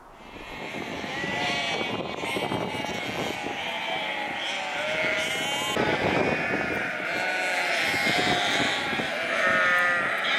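A flock of sheep bleating, many calls overlapping one another, starting up about half a second in.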